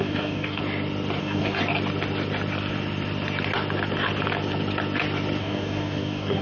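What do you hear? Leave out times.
Steady electrical hum, with a few sharp clicks and crinkles of thin folded shiny sheet pieces being handled and interlocked.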